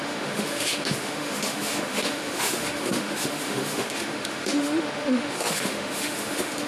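Scattered light scratches, clicks and rustles as a cat shifts about inside a cardboard box, over a faint steady room hum.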